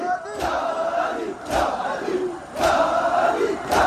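A large crowd of men doing matam: their hands beat their chests together in four sharp slaps about a second apart, while many voices chant and call between the strikes.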